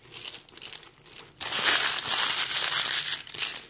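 Plastic piping bag crinkling as it is handled, with a louder stretch of crinkling from about one and a half seconds in that lasts roughly two seconds.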